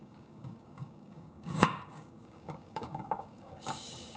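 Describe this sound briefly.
Kitchen knife slicing daikon radish on a wooden cutting board.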